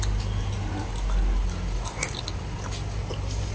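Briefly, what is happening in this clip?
Close-up chewing and eating of chicken noodles, with light clicks and clinks of a fork and spoon scattered through it, over a steady low hum.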